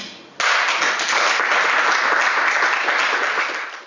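Audience applauding, starting suddenly about half a second in and dropping away near the end.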